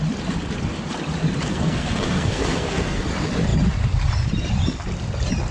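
Yamaha outboard motor running at low revs in reverse as the boat backs out, with the propeller churning water and wind on the microphone.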